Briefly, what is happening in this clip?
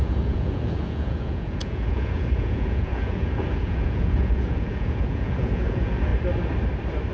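Passenger express train running at speed, heard from an open coach doorway: a steady, loud low rumble of wheels on rails.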